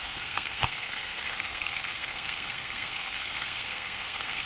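Food sizzling steadily in a frying pan, with one small click about a second in.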